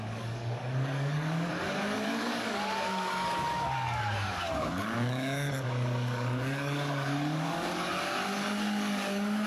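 Classic car's engine revving hard under acceleration. The pitch climbs, drops sharply about four and a half seconds in, then climbs steadily again, with a tyre squeal in the middle.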